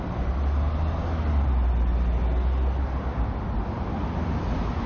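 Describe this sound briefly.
City road traffic: a continuous wash of passing vehicles.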